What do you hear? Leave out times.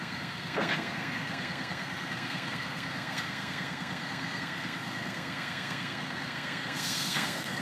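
Pipe handler's engine running steadily.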